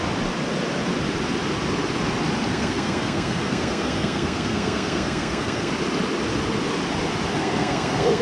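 Creek water rushing over rocks in small cascades: a steady, loud rush. A brief short tone sounds near the end.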